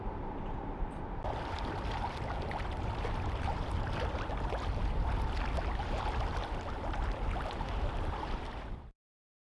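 Water splashing and lapping with many small crackles over a low steady rumble, cutting off suddenly near the end.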